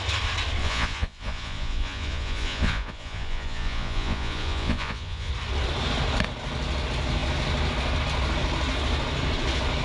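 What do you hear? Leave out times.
Mine-train roller coaster rumbling and rattling along its track, heard from aboard.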